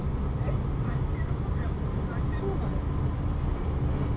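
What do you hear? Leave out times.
Steady running rumble of an electric train heard from inside the carriage, wheels rolling on the rails at speed.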